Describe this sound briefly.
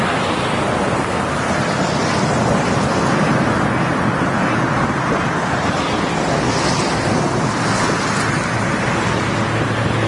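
Steady noise of a long freight train of tank cars rolling along the tracks, with wind on the microphone.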